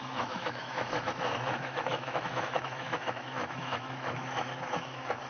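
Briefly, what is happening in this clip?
Countertop blender running steadily, its motor hum carrying a constant fine clatter as a tamper pushes a thick mix of blanched stinging nettles and olive oil down into the blades for pesto.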